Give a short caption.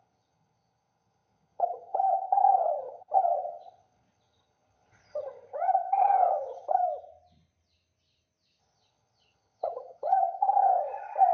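Spotted dove cooing: four phrases of several quick, arching coo notes each.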